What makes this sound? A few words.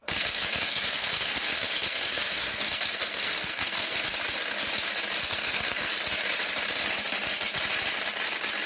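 mixer grinder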